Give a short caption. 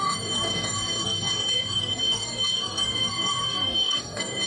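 San Francisco cable car bell rung by hand in fast, rhythmic contest patterns, a bright ringing tone sustained between the strikes.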